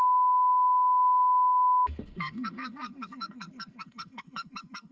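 A steady, loud beep tone at about 1 kHz for about two seconds, cut in over the sound. Then a fast run of short honking goose calls, about six or seven a second.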